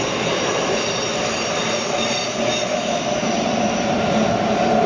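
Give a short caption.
Berlin S-Bahn electric multiple unit running past on the rails.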